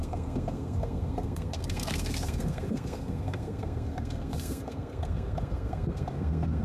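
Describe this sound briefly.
Low rumble inside a car cabin while driving through a burning forest.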